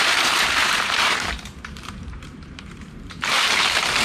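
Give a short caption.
Crumpled packing paper crinkling and rustling as it is handled and pushed aside.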